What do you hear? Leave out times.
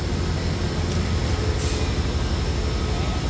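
Steady low rumble with a few faint even hums over it.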